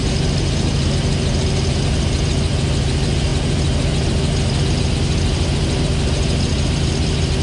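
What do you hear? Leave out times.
Steady drone of a helicopter's engine and rotors, heard from inside the cabin, holding an even pitch and level throughout.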